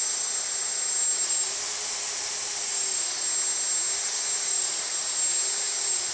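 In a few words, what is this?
brushless motor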